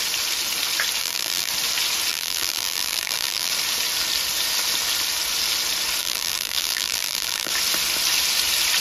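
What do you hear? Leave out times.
A fresh batch of lightly floured chicken pieces frying in hot oil.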